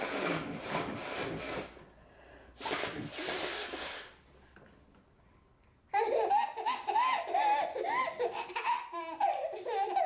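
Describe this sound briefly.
A woman blowing her nose hard into a tissue, four long honking blows.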